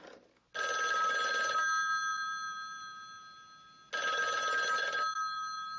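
Telephone bell ringing in a film's soundtrack: two rings about three and a half seconds apart, each ringing for about a second and then fading away slowly.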